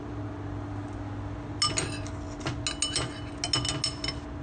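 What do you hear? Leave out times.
A metal spoon and a ceramic bowl clinking together in scattered clusters of sharp, ringing clinks, with a steady low hum underneath.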